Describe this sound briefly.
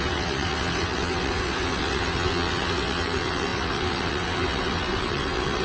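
Airbus A330-200 airliner's jet engines running steadily: an unbroken rushing noise with a constant hum held under it.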